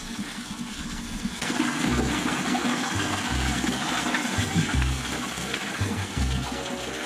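Water pouring and splashing over a person taking an improvised bath, starting to rush about one and a half seconds in and running on in a steady gush, with uneven low rumbles underneath.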